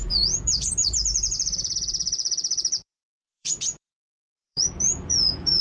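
Caged wambi mini, a small sunbird, singing: a rapid high trill of sharp chirps lasting about three seconds, then after a break a brief note and a run of short, high whistled phrases.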